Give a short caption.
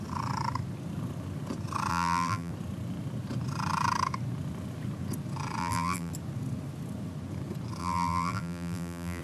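Domestic cat purring close up.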